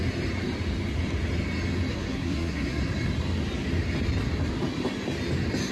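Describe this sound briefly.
Freight train rolling past close by: a steady, loud rumble of steel wheels on the rails, with the clatter of the cars.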